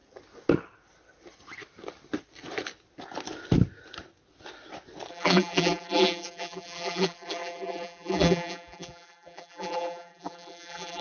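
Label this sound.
wood thuds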